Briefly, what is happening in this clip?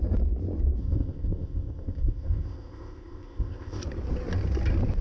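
Wind rushing over an action camera's microphone as a mountain bike rides a cross-country course, with a steady low rumble of tyres on grass and dirt and frequent short rattling knocks from the rough ground.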